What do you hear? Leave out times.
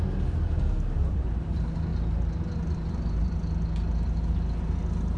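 Inside a moving Scania OmniCity bus: steady engine and road rumble.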